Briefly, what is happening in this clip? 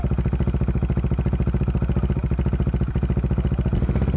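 Rally car engine revving hard, its pitch rising and falling.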